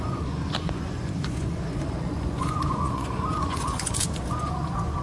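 A young puppy whimpering in thin, wavering high whines through the second half, over a steady low rumble, with a few sharp clicks about four seconds in.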